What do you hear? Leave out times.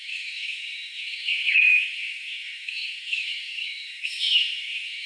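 Birds chirping.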